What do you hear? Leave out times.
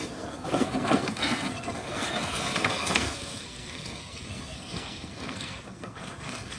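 Traxxas radio-controlled car driving across grass and dirt.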